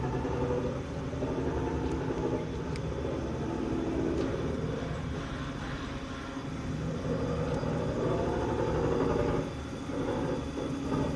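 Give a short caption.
Steam locomotive D51 498 being turned on a turntable: a steady mechanical hum with hiss and faint whining tones as the turntable rotates with the engine on it.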